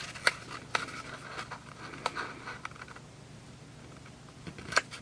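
Stiff cardstock being folded and its flaps pressed down by hand onto double-sided score tape: a few sharp taps and crackles with soft paper rustling in the first half, a quieter stretch, then a couple more taps near the end.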